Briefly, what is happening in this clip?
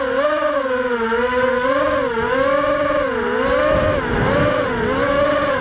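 Quadcopter drone's motors and propellers buzzing, the pitch rising and falling continually with the throttle as it flies.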